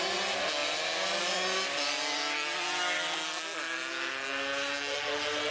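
Two drag-racing motorcycles accelerating hard side by side, their engine notes overlapping, each climbing in pitch and dropping back at the gear changes, more than once.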